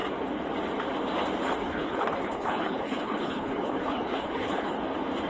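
A person chewing a bite of toasted vegetable sandwich, with small soft mouth clicks about every half second over a steady hiss of background noise.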